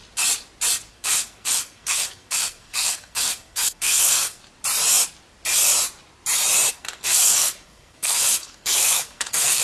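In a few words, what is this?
spray can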